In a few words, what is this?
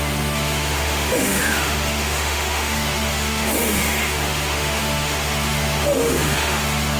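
human grunt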